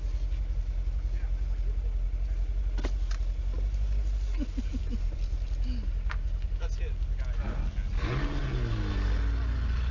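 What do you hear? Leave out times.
Sports car engine idling steadily, heard from inside the cabin.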